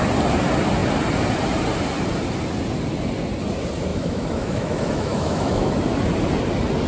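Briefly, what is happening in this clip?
Atlantic Ocean surf breaking close in and washing up over the sand: a steady rush of water that swells and eases slowly.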